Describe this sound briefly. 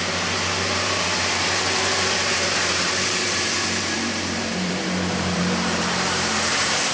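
Class 165 diesel multiple unit pulling away from the platform.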